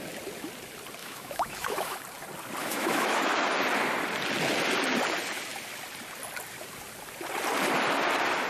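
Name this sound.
ocean waves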